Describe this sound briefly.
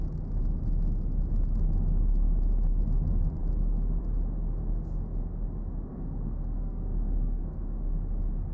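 Car cabin noise while driving in town traffic: steady low engine and road rumble heard from inside the car, with tyres running on a wet road.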